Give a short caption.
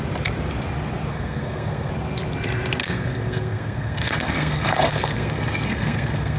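Water splashing and dripping as a hooked bluegill is reeled up to a canoe on a spinning reel, with two sharp clicks.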